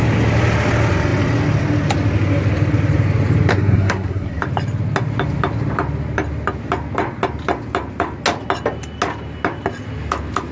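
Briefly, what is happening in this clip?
A cleaver chopping mutton on a wooden block.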